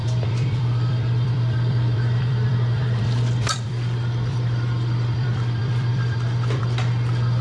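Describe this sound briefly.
Steady low hum of dental suction running.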